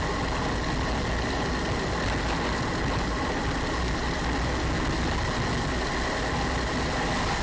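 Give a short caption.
Steady, loud rush of wind buffeting the microphone, with rolling road noise, from travelling downhill at speed behind a gravity racer.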